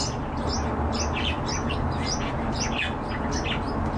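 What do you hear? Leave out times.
Small songbirds chirping and twittering in quick short notes, with a few sharper louder calls, over a steady low hum.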